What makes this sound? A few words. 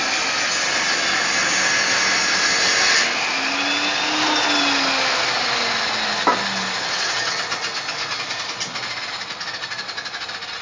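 table saw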